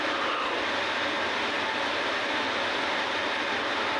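Steady faint background hiss with no distinct events: room tone.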